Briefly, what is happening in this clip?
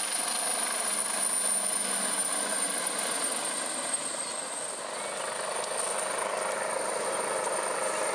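Coastguard search-and-rescue helicopter hovering low over the sea: steady rotor and turbine noise with a constant high-pitched whine.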